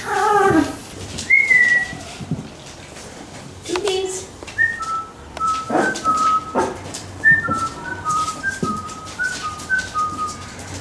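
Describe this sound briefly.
One-month-old boxer puppies whimpering.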